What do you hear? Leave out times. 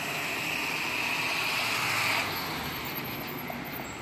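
Street traffic at an intersection: cars, a school bus and a TTC low-floor streetcar passing, with a steady engine hum.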